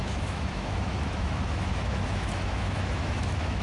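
Steady street traffic noise: a continuous low engine rumble under a hiss of passing vehicles.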